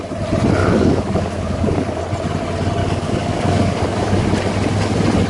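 A motorbike's engine running steadily while ridden slowly: a steady low hum with a held higher tone over a noisy rush, a little louder about half a second in.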